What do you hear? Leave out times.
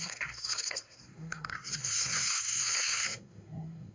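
Fingers pressing and squishing bubbly, air-filled slime: a dense run of small crackling pops and clicks as the bubbles burst.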